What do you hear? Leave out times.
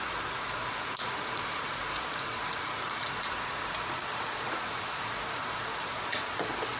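Plastic Lego bricks clicking as pieces are handled and pressed onto the model.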